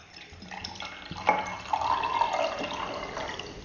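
Water poured from a plastic bottle into a glass jar, a splashing trickle that starts about a second in, runs steadily and tapers off near the end.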